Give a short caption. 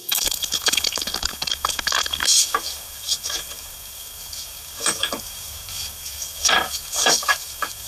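Small metal clicks and rattles of a rusty steel padlock and its loose face plate being handled by gloved hands.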